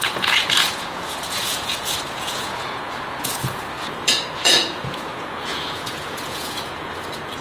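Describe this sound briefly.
A long knife carving a whole spit-roasted lamb: crisp roasted skin crackling and tearing, and the blade scraping and clicking against bone and the foil-covered board, with a few sharp knocks now and then.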